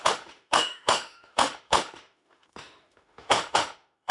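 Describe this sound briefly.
Pistol fired in rapid double-taps: about fourteen shots in seven quick pairs.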